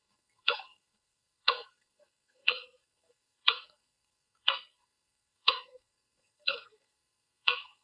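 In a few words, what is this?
clock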